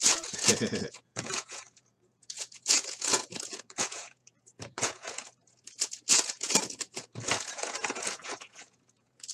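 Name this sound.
foil wrapper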